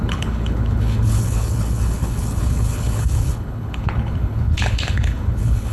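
Aerosol spray paint can spraying onto the water in a bucket, laying a paint film for hydro dipping: one long steady hiss starting about a second in and lasting some two and a half seconds, then a second hiss starting near the end. Short bursts of clicking come between the sprays.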